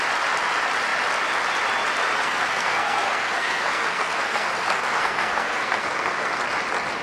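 Large audience applauding steadily, the clapping easing off slightly near the end.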